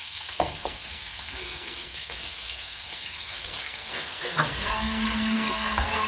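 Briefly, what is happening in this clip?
Food sizzling as it fries in olive oil in a pan, with a few clicks.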